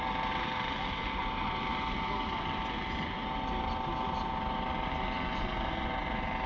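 Coast Guard MH-65 Dolphin helicopter hovering: a steady turbine whine over constant rotor noise.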